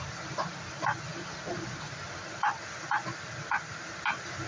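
Kitchen knife cutting potato on a wooden chopping board: about six sharp knocks of the blade hitting the board, the last four loud and about half a second apart.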